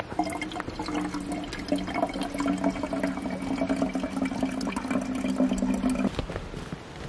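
Water pouring from a soft plastic pouch into a narrow-mouthed bottle, a steady filling trickle that stops about six and a half seconds in.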